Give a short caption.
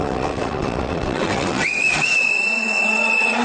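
Rally cars, among them a Renault Clio, a Ford Fiesta R5 and a Skoda Fabia R5, driven hard past one after another; engine notes climb and fall through gear changes and braking for corners.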